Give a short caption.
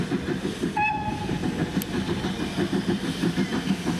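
Manning Wardle L class 0-6-0 saddle tank steam locomotive working a train of carriages: fast, even exhaust beats growing louder as it approaches and passes, with the carriage wheels clicking over the rail joints.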